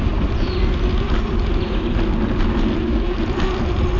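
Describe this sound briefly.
Steady riding noise from a bicycle picked up by a handlebar-mounted GoPro Hero 9: tyre rumble on the concrete and paver path mixed with wind on the microphone, with a few faint knocks over the path's joints.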